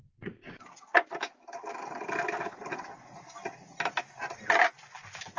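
Orange one-handed bar clamps being ratcheted tight on a wooden 2x4 cross brace: a run of trigger clicks, with knocks and scrapes as the wood is handled. A sharp click comes about a second in.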